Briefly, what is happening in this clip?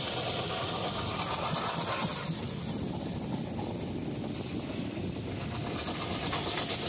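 Train running along the track: a steady rushing noise of wheels on rails.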